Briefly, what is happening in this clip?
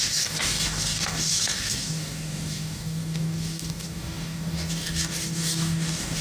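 Wet squishing and crinkling rubbing right against a binaural microphone, as shampoo lather is worked into hair, with scattered small clicks.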